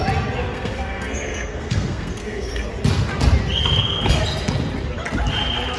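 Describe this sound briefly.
Indistinct chatter of several players echoing in a large gym, with a volleyball bouncing on the hardwood court and a few short, high squeaks.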